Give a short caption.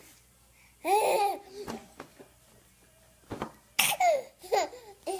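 A baby laughing and babbling in short high-pitched bursts.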